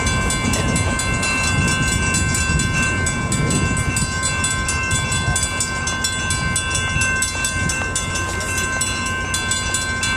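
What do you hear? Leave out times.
Grade-crossing warning bells ringing steadily as a vintage PCC streetcar approaches.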